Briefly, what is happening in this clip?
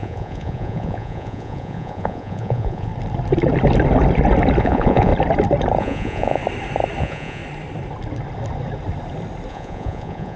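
Scuba diver breathing slowly through a regulator underwater.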